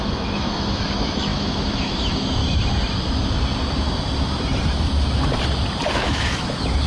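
A hooked flathead splashing at the water's surface in one short, sharp burst about five and a half seconds in, over a steady background hiss and low rumble with a few faint bird chirps.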